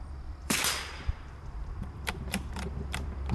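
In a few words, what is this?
rifle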